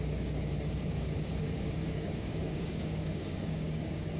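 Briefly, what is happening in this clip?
Volvo B7R coach's six-cylinder diesel engine accelerating through the gears, heard from inside the coach.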